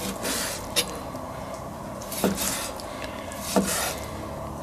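A knife slicing through grilled entrecôte steak on a wooden cutting board: short scraping strokes, each ending in a light knock of the blade on the board, three times about a second and a half apart.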